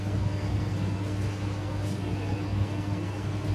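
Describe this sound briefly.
Steady low machinery hum of a commercial kitchen.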